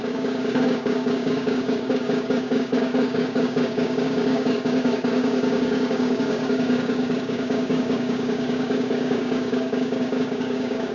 ultra-long-90second-drumroll ceremony
90 second version of a drum roll for request. Extended.
Sound ID is: 569906